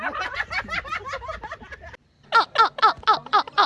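A quick run of short pitched calls stops abruptly about two seconds in, after a brief cut to silence. Then comes loud, hearty human laughter in even 'ha' bursts, about three or four a second.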